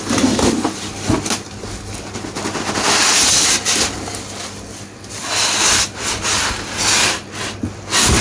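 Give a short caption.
Packaging being handled: an induction cooktop in polystyrene end pieces and bubble wrap is slid out of its cardboard carton, with irregular rustling, scraping and small knocks.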